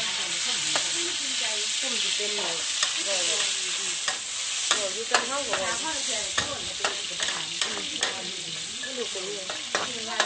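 Minced pork and garlic sizzling in oil in a wok, stirred and scraped with a metal spatula, with repeated sharp clinks of the spatula against the wok.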